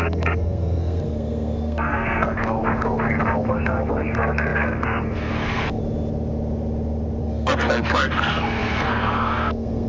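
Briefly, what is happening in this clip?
Cabin drone of a Piper Warrior II's four-cylinder Lycoming engine and fixed-pitch propeller in cruise flight.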